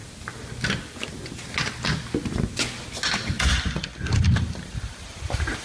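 A front door being opened: scattered handle and latch clicks, then a sharp knock and a low thud about three and a half seconds in.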